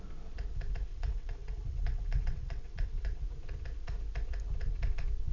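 Stylus tip tapping on a tablet's writing surface during handwriting: a quick, irregular run of light clicks, several a second, over a faint low hum.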